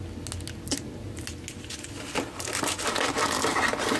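Plastic packaging crinkling as hands handle a small plastic bag and the cardboard inserts of a gun box: sporadic small crackles that grow busier and louder in the second half.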